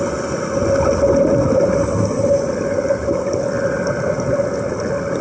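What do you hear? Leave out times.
Underwater sound around helmet divers: a steady hum and hiss.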